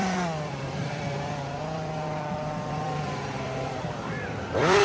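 Petrol chainsaw engine revving. The pitch drops at the start, holds steady at high revs, then rises again in a sharp, loud rev near the end.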